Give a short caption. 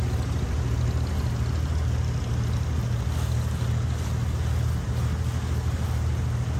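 Diesel engine of an abra, a wooden water taxi, running steadily with a low drone.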